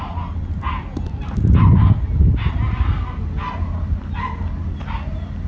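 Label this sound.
dog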